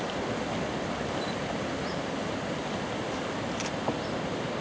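Steady rushing noise with no clear pitch, with one short click a little before four seconds in.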